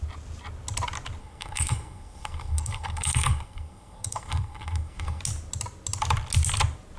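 Computer keyboard keystrokes, fairly faint, tapped in short irregular clusters about once a second.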